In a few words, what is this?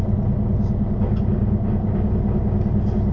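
bus engine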